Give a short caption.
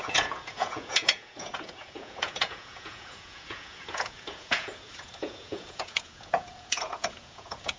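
Irregular metallic clinks, clicks and knocks of steel parts being handled as a pin is worked into the steel log-lifter bracket on the sawmill frame, with a couple of brief metal rings.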